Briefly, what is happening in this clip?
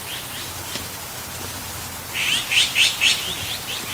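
Azure-winged magpies calling.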